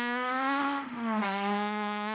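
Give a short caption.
Honda Civic rally car engine revving up and down over and over as the car drives across a soft grass field after going off the stage.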